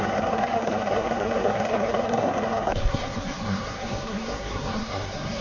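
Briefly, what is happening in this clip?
Electric power tool running steadily with a low hum.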